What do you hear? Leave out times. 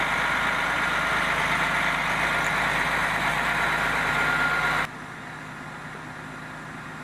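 Charter coach buses' diesel engines idling steadily with a continuous hum.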